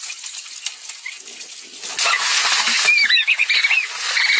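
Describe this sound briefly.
Water running down a split-bamboo channel and pouring into a pool, a steady high rushing that changes character at several cuts.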